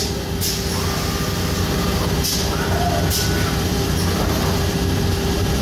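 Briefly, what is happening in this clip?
Busellato Jet Plus 5 WF CNC machining centre running: a steady hum with a constant high tone from the spinning spindle.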